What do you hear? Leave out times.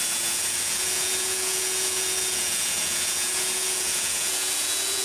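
Electric angle grinder with a sanding disc running while a rusty steel knife blade is ground against it: a steady motor whine over a hissing grind, the pitch sagging and recovering as the blade is pressed in and eased off.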